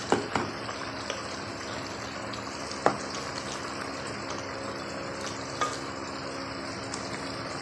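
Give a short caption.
Thick curry simmering and bubbling in an aluminium pot on a gas burner while a wooden spoon stirs and scrapes it, with a few sharp knocks of the spoon against the pot over a steady low hum.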